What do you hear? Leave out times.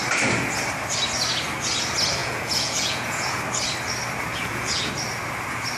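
Birds chirping over and over, short high chirps, over a steady low hum.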